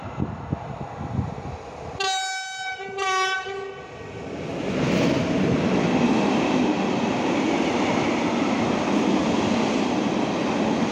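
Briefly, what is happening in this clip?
ET22 electric freight locomotive sounding its horn.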